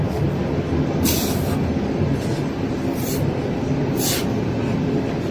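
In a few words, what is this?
breathing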